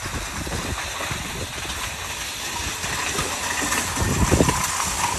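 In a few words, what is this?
shopping carts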